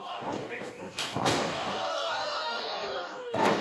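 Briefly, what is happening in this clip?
Wrestlers' bodies slamming onto the ring mat in a string of heavy thuds.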